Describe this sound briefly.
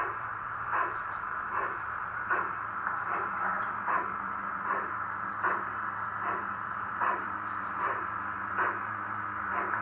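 HO scale model steam locomotive moving slowly.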